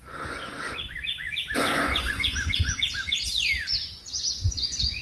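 Songbirds singing: a quick run of about six repeated chirps a little over a second in, with other higher calls and a falling whistle around them. A short rush of noise sits under the chirps about two seconds in.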